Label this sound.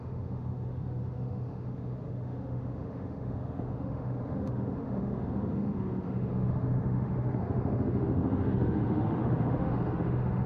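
vehicle engine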